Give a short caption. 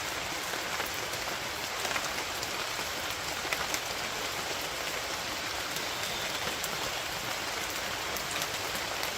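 Steady rain falling: an even hiss dotted with the patter of many small drops.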